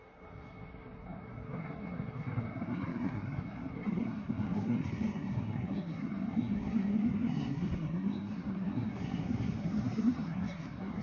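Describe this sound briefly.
Deutsche Bahn train passing on the tracks.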